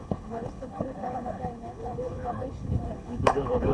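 A softball bat hitting a slowpitch softball: one sharp crack about three and a half seconds in, over players' voices.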